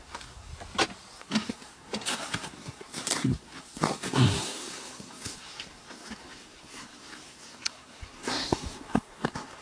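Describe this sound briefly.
Footsteps and rustling in dry grass and brush, with scattered small clicks and knocks, in irregular bursts.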